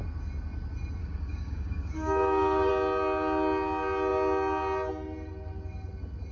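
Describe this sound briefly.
Steady low rumble of an approaching train.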